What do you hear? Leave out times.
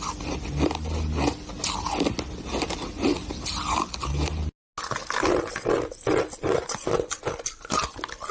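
Ice being bitten and crunched between the teeth: a dense, continuous run of sharp cracking crunches.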